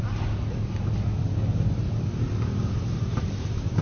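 A steady low rumble, with faint shouting voices over it.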